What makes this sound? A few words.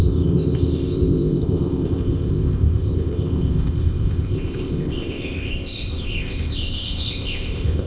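footsteps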